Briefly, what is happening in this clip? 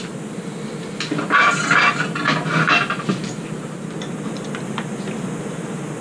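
Metallic clinks and knocks of a soldering iron being pulled from its metal holder stand and handled on the bench. There are a few light taps first.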